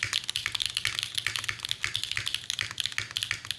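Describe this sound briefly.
Steady, fast typing on a Mode Envoy keyboard (polycarbonate case, carbon-fibre plate, no foam) with stock factory-lubed Gateron Summertime switches and GMK Foundation keycaps: a dense stream of key clacks and bottom-outs, with no spring ping or crunch to the owner's ear.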